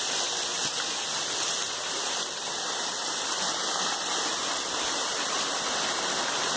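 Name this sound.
waterfall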